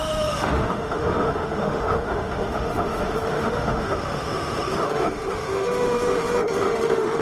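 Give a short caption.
Cordless drill with a hole saw cutting through a metal mount plate.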